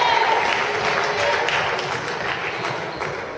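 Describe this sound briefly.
Sounds of an indoor handball match: the ball bouncing on the hall floor amid players' and spectators' shouting voices, echoing in the sports hall.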